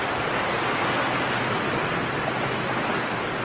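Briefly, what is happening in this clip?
Sea waves washing onto a sandy beach.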